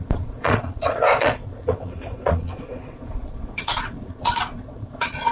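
A metal spoon clinking and knocking against a ceramic bowl of beaten egg: about a dozen irregular sharp clinks, some ringing briefly.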